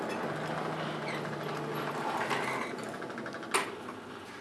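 Coal forge with a steady mechanical whir of air being blown through the fire, and one sharp metallic clink about three-quarters of the way through.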